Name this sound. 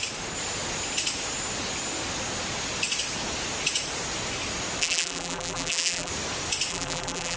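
animal chirps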